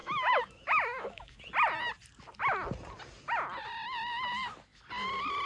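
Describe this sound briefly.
Newborn Cavalier King Charles Spaniel puppies squealing and whining as they jostle for a place to nurse.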